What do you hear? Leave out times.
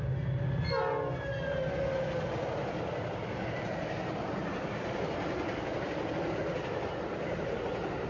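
Metra commuter train sounds.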